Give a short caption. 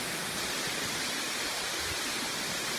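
A rainforest waterfall pouring into a rocky pool: a steady, even rush of falling water that does not change.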